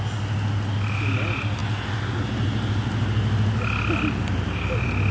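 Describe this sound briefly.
Frogs calling outdoors.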